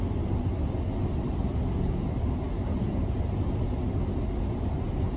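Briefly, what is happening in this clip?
Steady low rumble of heavy demolition equipment, heard through closed window glass, with no distinct knocks or breaks.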